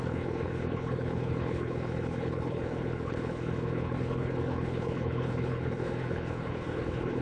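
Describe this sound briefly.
Ford Focus ST's 2.0-litre turbocharged four-cylinder idling, heard at the tailpipe of a straight single pipe with the muffler and resonator deleted. A steady exhaust drone.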